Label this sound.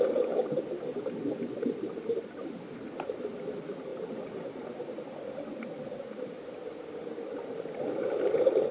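air bubbles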